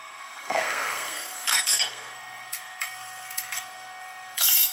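Metal parts being handled on a workshop bench. There is a scrape about a second in, two sharp clinks just before two seconds, a few lighter taps, and a short loud hiss near the end.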